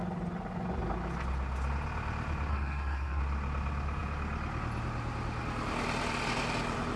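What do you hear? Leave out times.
Engine and road noise heard from inside a moving vehicle: a steady hum with a few held engine tones.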